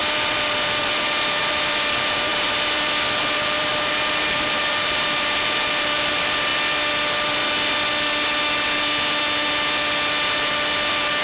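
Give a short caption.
RC model jet's motor running at a steady whine over rushing air noise, close and loud on the onboard camera's microphone, its pitch barely changing.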